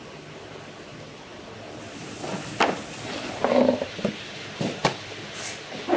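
Wooden tofu-pressing trays knocking and clacking against each other as they are lifted and stacked: a string of about seven irregular sharp knocks starting about three seconds in, over a steady background noise.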